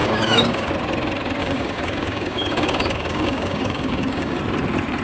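Tractor with a front loader, its engine running steadily.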